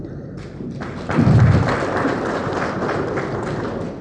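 Audience applauding: a spread of many hands clapping that starts about a second in, peaks quickly and then slowly tapers off.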